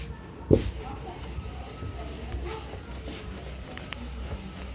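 Whiteboard being wiped clean of marker drawing: a soft, steady rubbing, with a single thump a little over half a second in.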